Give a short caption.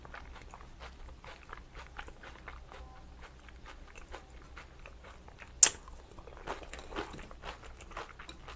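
Close-miked eating sounds: chewing of chewy rice cakes, glass noodles and seafood in cream sauce, with many small wet mouth clicks and smacks.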